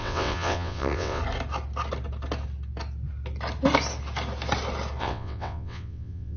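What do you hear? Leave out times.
Coffee scoop scraping and tapping as ground coffee is spooned into a coffee maker's brew basket, in bursts of clicking and scraping separated by short pauses.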